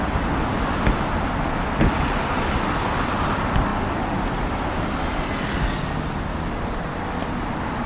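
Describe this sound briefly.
Road traffic: a steady rumble of cars on a main road.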